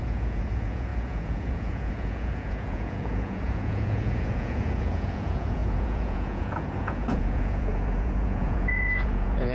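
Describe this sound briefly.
2017 Corvette Grand Sport's 6.2-litre V8 idling steadily while its power convertible top folds down.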